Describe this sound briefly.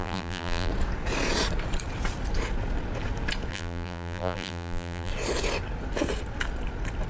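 Mukbang eating sounds: chopsticks and a spoon clicking and scraping against a glass bowl of rice, mixed with chewing and biting of rice and braised pork belly, picked up close by a clip-on microphone.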